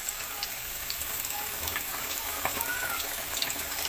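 Flour-coated chicken leg pieces deep-frying in a pan of oil: a steady sizzle dotted with many small crackles and pops, growing busier toward the end.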